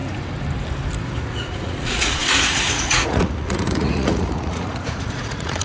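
Metal shopping cart rattling as it rolls over parking-lot asphalt and is pushed into a cart corral, with a couple of sharp metallic knocks about two and a half and three and a half seconds in.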